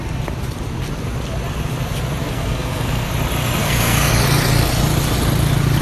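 A motorbike engine passing on the road, a steady low hum that grows louder from about two and a half seconds in.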